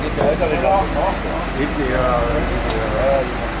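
Men's voices talking over a steady low rumble from a truck engine running.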